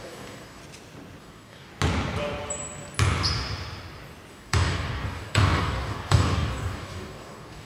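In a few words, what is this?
basketball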